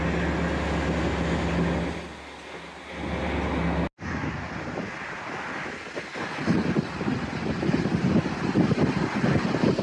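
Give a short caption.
Offshore rig deck noise: a steady machinery hum under rough noise.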